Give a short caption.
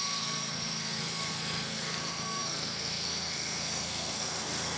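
Wood-Mizer LT35 band sawmill running.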